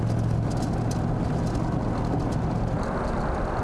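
Vehicle moving at highway speed, heard from inside: a steady low engine hum with tyre and road noise. About three seconds in, the rush of wind and road noise grows louder and the hum fades under it.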